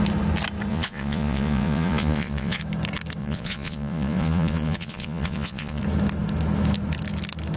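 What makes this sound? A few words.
engine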